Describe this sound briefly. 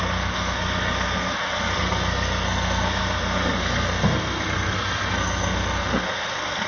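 Diesel engine of a 2008 Terex TX970B backhoe loader running steadily while its hydraulics work the boom, stabilizers and loader, with a few short sharp knocks from the moving parts.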